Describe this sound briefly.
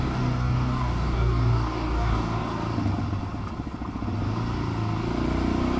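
Suzuki DR-Z400's single-cylinder four-stroke engine running under way, heard from the rider's seat. Its pitch rises and falls as the bike accelerates and eases off, with two brief drops in the sound.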